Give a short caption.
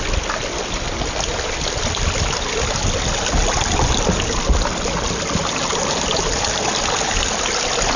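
Rushing whitewater of a river rapid heard from a kayak.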